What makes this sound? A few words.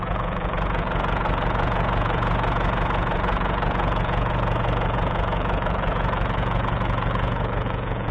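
diesel engine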